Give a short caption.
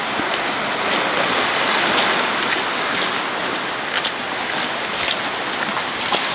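Steady hiss of small ocean waves washing over a lava-rock shoreline.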